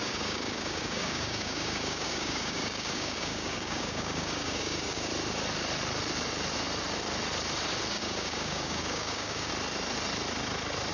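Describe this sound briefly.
Airbus H135 (EC135) medical helicopter running on the ground with its rotor turning before lift-off: a steady rush of rotor noise with a thin, high turbine whine over it.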